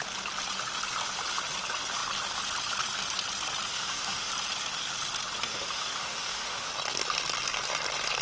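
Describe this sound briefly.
Water pouring steadily from a bamboo pipe into upright bamboo tubes, a continuous splashing trickle.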